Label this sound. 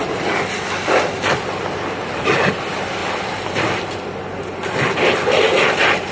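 car fire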